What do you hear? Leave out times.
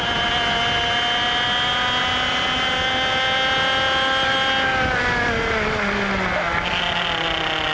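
IAME X30 125cc two-stroke kart engine at racing speed, heard from on board the kart.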